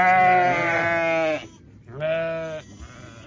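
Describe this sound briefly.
Sheep bleating over and over, several animals calling in turn with long, quavering calls that are loudest in the first two-thirds.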